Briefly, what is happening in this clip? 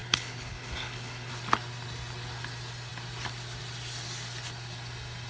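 A few sharp clicks and faint taps as tempered-glass screen protectors and their plastic pack are handled, over a steady low hum.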